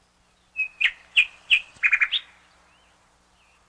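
A bird chirping faintly: four short high chirps about a third of a second apart, then a quick run of four, followed by a few fainter twitters.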